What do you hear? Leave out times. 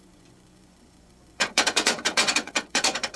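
Top-loading washing machine's cycle-selector dial being turned.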